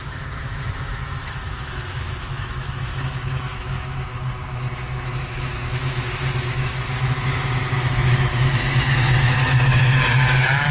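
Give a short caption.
An electric multirotor crop-spraying drone's motors and propellers droning as it flies in close to the microphone and away again.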